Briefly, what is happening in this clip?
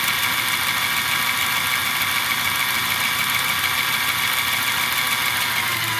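LEGO locomotive model's electric motor and gear train running its wheels and connecting rods in place, a steady whine with a low hum.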